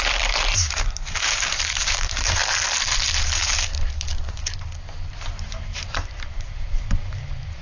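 Plastic bag of clay crinkling and rustling as it is opened and handled, in two bouts: one starting about half a second in and another near the end, with a few small clicks and crackles between.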